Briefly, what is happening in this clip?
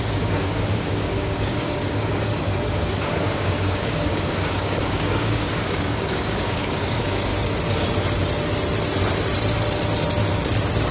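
Three-layer air bubble film machine running in production, a steady mechanical hum of motors and rollers under a constant rush of noise.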